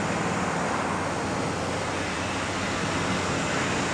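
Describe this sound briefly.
Steady machinery noise with a low hum underneath, even and without a clear rhythm.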